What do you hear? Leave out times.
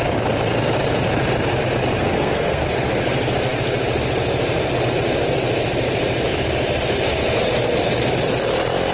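A motor scooter's small engine running under way through city traffic, with a steady rush of wind and road noise.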